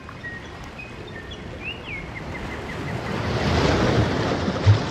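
Outdoor nature ambience: small birds give short high chirps, one of them sliding down in pitch. A rush of noise swells and fades a little past the middle.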